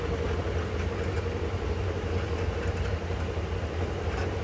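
Large tailoring scissors cutting through shirt cloth along the shoulder line, over a steady low hum.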